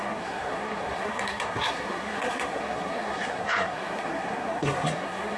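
Black leather oxford shoes handled and set down on a work mat: a few light clicks and taps, then a double knock about four and a half seconds in as a shoe is put down, over a steady background hum.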